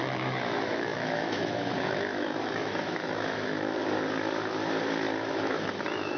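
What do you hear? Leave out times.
Several Honda CRF single-cylinder four-stroke dirt-bike engines revving hard and continuously as the bikes circle inside a steel-mesh globe of death, their pitch rising and falling as they loop around.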